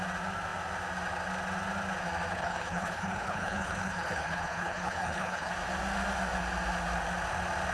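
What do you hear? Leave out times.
Blade 350 QX3 quadcopter's brushless motors and propellers buzzing steadily in flight, heard from the camera mounted on the drone, over a steady hiss.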